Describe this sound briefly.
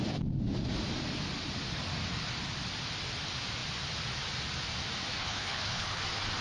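Steady rain hissing.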